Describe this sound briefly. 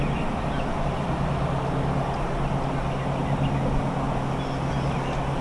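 A boat's motor running with a steady low hum, under a rush of wind noise on the microphone.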